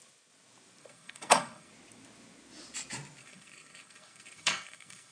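A few sharp clicks and knocks of objects being handled, the loudest about a second in.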